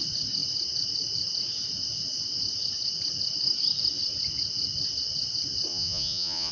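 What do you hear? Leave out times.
Night chorus of crickets: a steady, high, fast-pulsing trill that never stops, with a few faint clicks and pops scattered through it.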